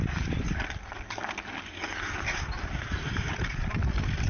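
Ice skates scraping and carving on rough outdoor pond ice during a pickup hockey game, with a few sharp clacks of hockey sticks and puck. A low rumble runs underneath.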